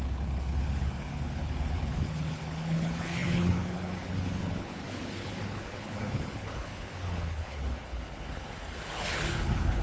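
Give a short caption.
Road traffic heard during a drive.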